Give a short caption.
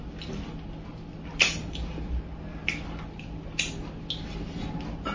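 Close-miked eating sounds: small wet mouth clicks while chewing, with half a dozen sharper clinks against a plate.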